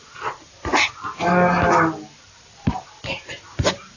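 A short held voiced sound of steady pitch, just under a second long, with a few sharp clicks after it.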